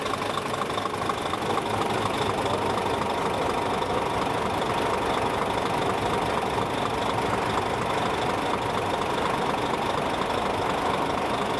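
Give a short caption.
Truck diesel engines idling steadily.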